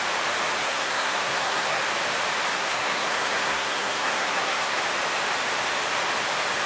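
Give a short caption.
Waterfall: water cascading over a broad, low rock ledge, a steady, unbroken rushing.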